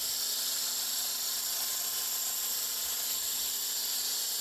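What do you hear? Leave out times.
Electric hand blender with a whisk attachment running continuously at one steady speed, whisking pancake batter: a steady, high motor whine.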